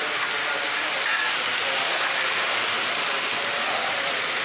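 HO scale model trains running on the layout: a steady rushing noise of small wheels rolling on metal rails.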